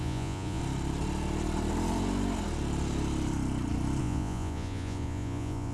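Motorcycle engine running steadily while riding, with wind noise over the microphone; the engine note wavers briefly about two seconds in.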